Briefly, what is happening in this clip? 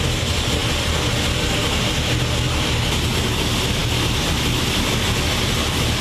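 Boosted LS V8 engine running steadily on an engine dyno, fitted with a very large camshaft.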